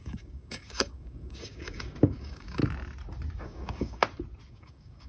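Linen-finish tarot cards being handled: a card slid off the front of the deck and moved behind, with a soft scraping rustle and several sharp taps and clicks of card edges.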